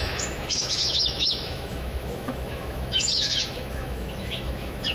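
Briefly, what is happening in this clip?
Small birds chirping and calling on and off: short high-pitched notes scattered through, over a quiet background.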